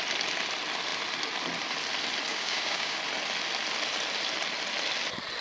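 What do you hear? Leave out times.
Peameal bacon sizzling steadily in a hot frying pan.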